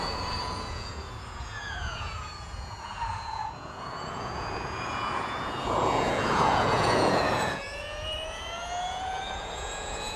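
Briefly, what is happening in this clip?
The Porsche 99X Electric Formula E car's electric drivetrain whines, the pitch rising as it accelerates and falling as it slows, over tyre and wind rush.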